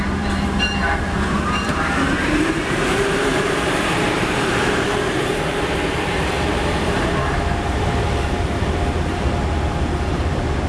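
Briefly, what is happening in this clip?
Amtrak HHP-8 electric locomotive pulling a train of coaches away along the platform, gathering speed.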